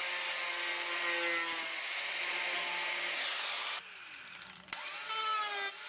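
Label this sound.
angle grinder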